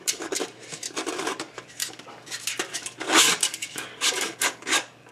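Perforated metal steamer rack clinking and scraping against the inside of an aluminium tamale steamer pot as it is pressed and shifted into place at the bottom: a run of irregular metallic clicks and rattles, loudest a little past the middle.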